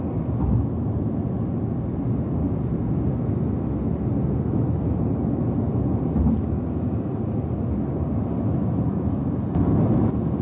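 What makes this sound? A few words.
vehicle interior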